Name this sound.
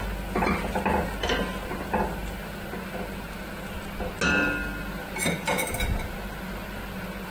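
wooden spoon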